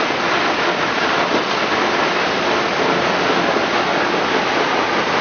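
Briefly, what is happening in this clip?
Large waterfall: a loud, steady rush of falling water and spray that does not change.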